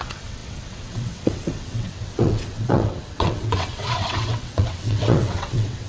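A metal slotted spatula stirring spices and masala in hot oil in a copper pot: scattered scrapes and knocks against the pot from about one and a half seconds in, over a low steady hum.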